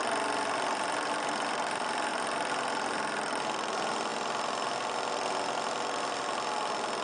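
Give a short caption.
Small beta-type Stirling engine running steadily under heat, its pistons and flywheel making a constant mechanical whir and clatter.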